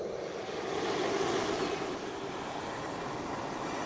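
Handheld butane gas torch burning with a steady rushing hiss, its flame held to kindling to light a wood fire.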